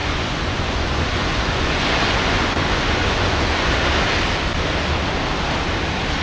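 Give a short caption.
RS-25 liquid-hydrogen/liquid-oxygen rocket engine firing continuously in a static test.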